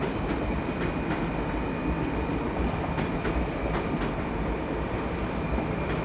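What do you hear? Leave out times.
Double-deck train standing at a station platform.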